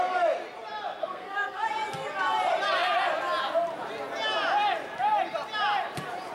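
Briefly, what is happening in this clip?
Overlapping chatter of several people talking and calling out at once, with no break.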